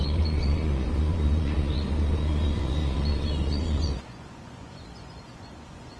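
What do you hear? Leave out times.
Outdoor ambience.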